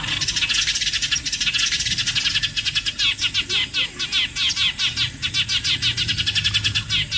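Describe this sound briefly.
A flock of sparrows chirping and chattering continuously, many rapid overlapping high chirps.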